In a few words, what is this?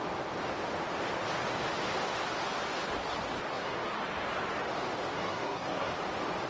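sea waves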